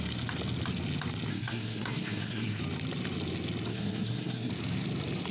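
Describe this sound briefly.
Whole fish frying in hot oil in a wok over a wood fire: a steady sizzle.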